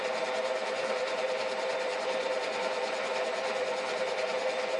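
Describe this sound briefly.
Metal lathe running at a steady speed, spindle turning a large machined disc.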